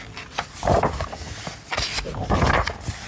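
Paper pages of a softcover book being turned, a few brief rustles about half a second in and again around one and a half to two and a half seconds in.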